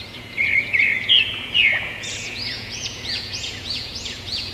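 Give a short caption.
Birds chirping and trilling in short clusters of quick high calls, with quieter chirping between them.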